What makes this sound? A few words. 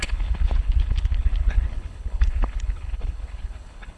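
footsteps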